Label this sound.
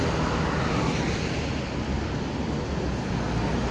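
road traffic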